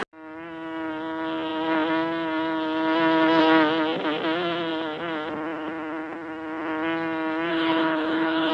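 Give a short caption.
Honey bees buzzing, a many-layered pitched drone that wavers slightly in pitch.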